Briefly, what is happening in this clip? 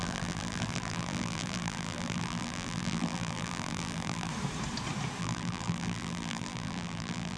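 Riding on a 7¼-inch gauge miniature railway train: the carriages' wheels rumble on the rails and the locomotive's engine runs.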